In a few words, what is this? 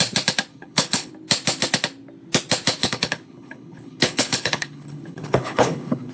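tapping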